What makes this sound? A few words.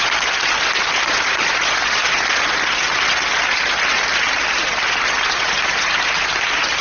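applause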